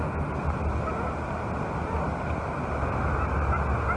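Outdoor lakeside ambience: a steady low wind rumble on the microphone, with a few faint bird chirps.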